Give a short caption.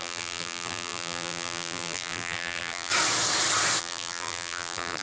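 Sweet kachayam batter fritters deep-frying in hot oil in an aluminium kadai.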